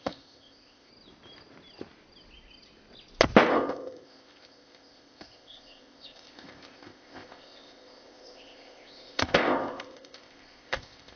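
Two axe strikes splitting firewood, about six seconds apart, each a sharp chop with a brief ring from the wood. A faint steady insect buzz and a few bird chirps run underneath.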